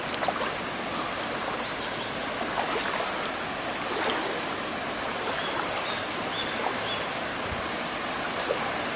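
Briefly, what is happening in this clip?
Shallow river water rushing steadily over stones in a small riffle.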